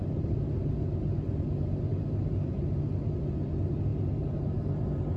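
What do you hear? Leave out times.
Boeing 777-200 jet engines at takeoff thrust, heard from inside the passenger cabin as the airliner lifts off and climbs: a loud, steady, deep rumble.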